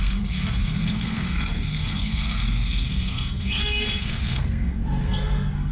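Electric arc welding on galvanized iron: the arc gives a steady crackling hiss, breaks off briefly about three and a half seconds in, and stops about a second later, leaving a low hum.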